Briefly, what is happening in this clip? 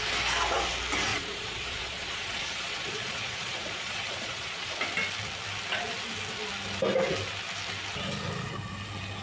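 A spatula scraping and stirring vegetables frying in a kadai, with sizzling.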